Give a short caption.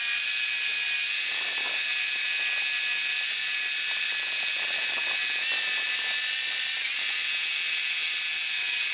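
Homemade scroll saw running steadily, its reciprocating blade cutting through a wooden board.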